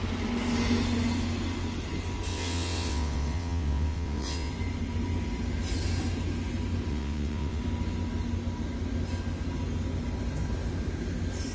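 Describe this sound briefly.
VIA Rail passenger train passing close by: the deep rumble of its diesel locomotive and the rolling of the cars over the rails, with thin, steady wheel squeal.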